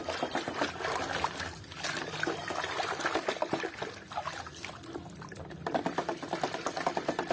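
Hands sloshing and squelching through thick muddy water in a plastic tub, dredging up a toy truck: a dense, irregular run of wet splashes and slaps.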